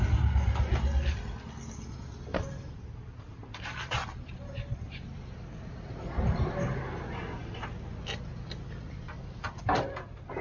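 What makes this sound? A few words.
engine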